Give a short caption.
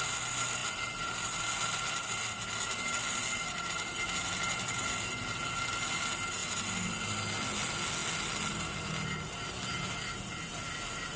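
Straight die grinder running steadily with a burr cutting into the aluminium port of a Suzuki GSX 150 cylinder head, porting it: a continuous high-pitched whine over a hiss.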